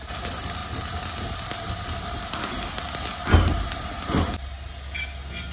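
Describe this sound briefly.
A sheet of paper burning over a gas stove flame, crackling and rustling.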